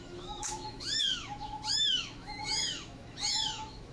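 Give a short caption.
Kittens mewing: high, arching meows off and on.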